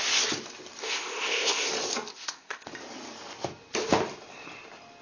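A long cardboard shipping box being handled and a white cardboard box slid out of it onto a table: cardboard scraping and rustling, with several sharp knocks, the loudest a little after four seconds in.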